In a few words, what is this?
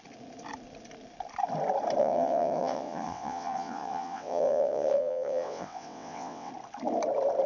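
underwater noise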